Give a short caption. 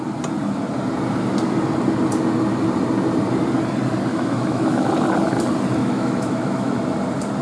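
A steady mechanical hum with scattered light clicks, as scissors snip fenugreek stems and a glass dish is handled.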